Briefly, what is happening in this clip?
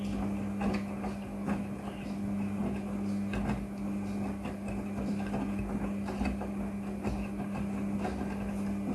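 Front-loading washing machine on its wash tumble with a load of wet jeans: the drum motor hums steadily while the soapy water sloshes and the denim tumbles and slaps inside the drum, with many small knocks.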